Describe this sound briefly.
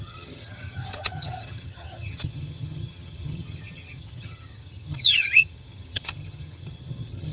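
Orange-headed thrush singing in a string of varied phrases: short high whistles mixed with rapid twittering trills, with brief pauses between phrases.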